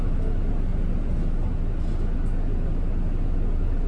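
Steady engine and road rumble of a city bus in motion, heard from inside the cabin.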